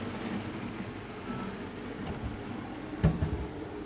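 Countertop blender running, whizzing oats and water into oat milk. A single thump about three seconds in.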